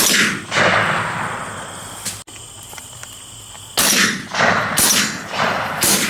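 Shotgun shots: one just after the start, then after a pause three more about a second apart, each trailing off in an echo. Crickets chirp steadily underneath.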